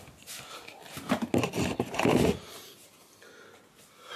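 Irregular handling noises: a few knocks and cloth rustles as a phone camera is set down and a pair of pants is picked up, with the loudest bursts in the middle.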